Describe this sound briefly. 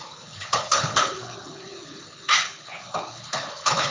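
Dishes and cutlery clinking and clattering in a kitchen sink as they are washed by hand, in a dozen or so irregular knocks.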